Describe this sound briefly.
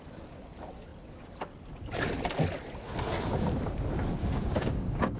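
Wind buffeting the microphone and water moving around a small fishing boat, with scattered knocks.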